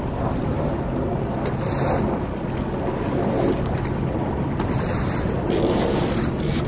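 Wind buffeting the microphone and water washing against a small boat's hull, over a low steady hum from its outboard motor. The wind gusts rise and fall a few times.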